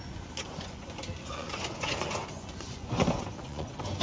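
Steady low hum inside an airliner cabin during boarding, with scattered knocks and clatter and a louder burst of noise about three seconds in.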